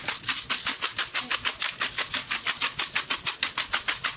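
Pepper grinder being twisted to grind black pepper, a fast, even run of dry ratcheting clicks, about seven a second.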